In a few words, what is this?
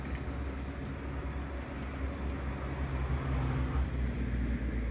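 vehicle engine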